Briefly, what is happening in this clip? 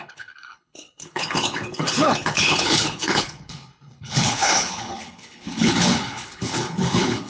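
Metal wok and its lid clattering and scraping again and again as a cat scrambles about inside the wok and knocks the lid.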